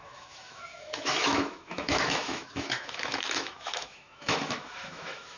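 Handling noise from a set of miniature steel toy utensils and their plastic packet: rustling and crinkling with light knocks, in a few bursts between about one and four and a half seconds in.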